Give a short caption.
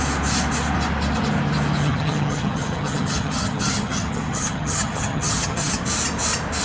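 Northern flicker nestlings begging from inside the tree-cavity nest, a raspy hissing buzz pulsing rapidly, while being fed by a parent.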